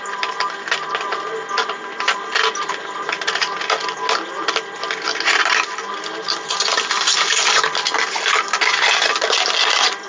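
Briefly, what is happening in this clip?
Hands handling a cardboard drill box.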